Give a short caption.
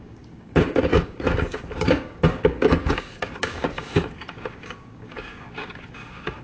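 Glass blender jar with rinse water in it clunking and rattling against the blender's plastic base as it is handled and set in place.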